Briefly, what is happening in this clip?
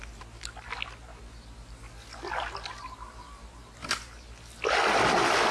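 Pond water splashing and sloshing in several separate bursts as a person wades through it and works in the shallows.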